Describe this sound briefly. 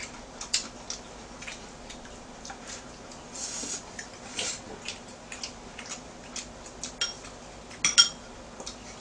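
Chopsticks clicking and tapping against bowls and a frying pan while someone eats: a scatter of short sharp clicks.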